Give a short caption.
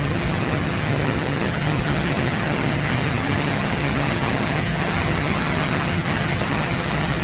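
Sea surf breaking and washing up the beach, a steady rushing noise, with wind buffeting the microphone in a low, uneven rumble.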